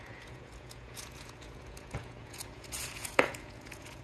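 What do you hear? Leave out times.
Kitten clawing and biting at a plush toy inside a plastic toy bin: faint rustling and scratching.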